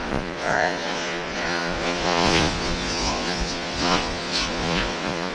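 Steady rush of a river's current, with scattered light knocks and rustles from handling gear close to the microphone.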